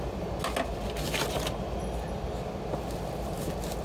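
Plastic worm-bin tray being lifted off a stacked vermicompost tower: a sharp plastic knock about half a second in, a lighter knock right after, then a brief scraping rustle. A steady low hum of city background noise runs underneath.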